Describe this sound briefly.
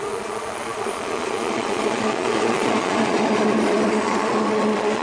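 SNCF BB 67400-class diesel locomotive BB 67590 growing louder as it passes.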